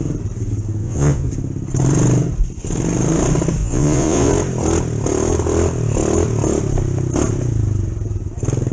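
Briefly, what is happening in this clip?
ProTork TR100F mini motorcycle engine running close up, revving up and down repeatedly as it is ridden.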